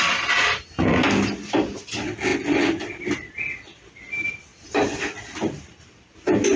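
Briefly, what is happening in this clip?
Clunks, knocks and metallic rattles from a 12-inch combination jointer/planer as its jointer tables are unlatched and swung up to change it over to planer mode. It comes as several separate handling bursts with short gaps between them.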